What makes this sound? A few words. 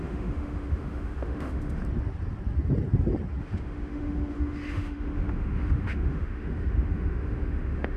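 outdoor ambience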